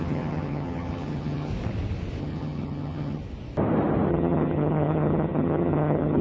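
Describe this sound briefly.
Rumbling, rushing noise and wind on phone microphones filming the aftermath of the Beirut port ammonium nitrate explosion. The noise slowly fades.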